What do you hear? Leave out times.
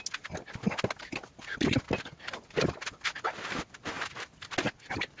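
Irregular snaps, clicks and scrapes as pliers pull staples and upholstery fabric off an armchair's wooden frame.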